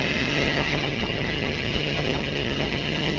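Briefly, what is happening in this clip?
Several Simson 50 cc single-cylinder two-stroke moped engines running together on a ride, at different pitches that shift up and down.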